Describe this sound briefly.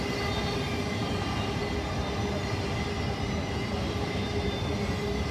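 Intermodal freight train's cars rolling past, a steady run of wheel and rail noise.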